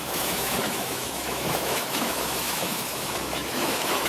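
Water rushing and spraying at the bow of a motor boat under way, over the steady low hum of its engine, with wind buffeting the microphone.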